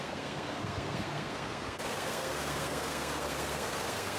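A fast river rushing over rapids in a steady, even noise of whitewater. About two seconds in the sound changes abruptly from a fainter, duller steady rush to the louder, brighter rush of the rapids.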